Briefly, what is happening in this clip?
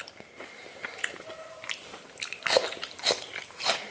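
Close-miked eating of mutton curry and rice: wet chewing and mouth smacking with many small clicks.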